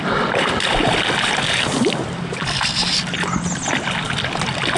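Hooked smallmouth bass thrashing at the water's surface on a fly line, a run of irregular splashes and sloshes a second or so apart.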